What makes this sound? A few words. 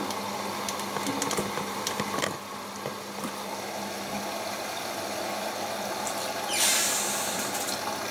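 washing machine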